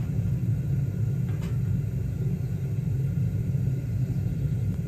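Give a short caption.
Propane burner of a home foundry furnace running with a steady low rumble, a few faint clicks over it.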